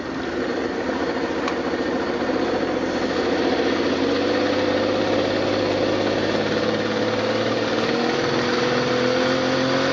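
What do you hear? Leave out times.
Motorboat engine speeding up.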